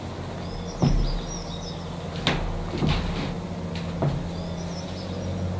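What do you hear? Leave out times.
Garden ambience: scattered soft knocks and scuffs of shoes stepping and shifting on paving slabs, with small birds chirping now and then over a low steady hum.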